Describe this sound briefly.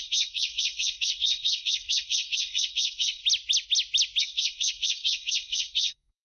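Prenjak (tailorbird) calling.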